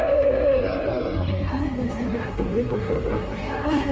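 One high, drawn-out call lasting about a second and a half, rising sharply at its start and then sliding slowly down, followed by low chatter.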